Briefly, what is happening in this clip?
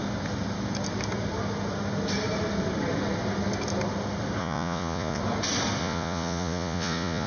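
Steady low mechanical hum of a large gym hall, with faint background voices and a few scattered sharp clinks of weight-machine metal.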